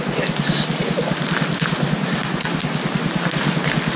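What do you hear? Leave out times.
Wood campfire crackling, with irregular sharp pops and snaps over a low, steady background.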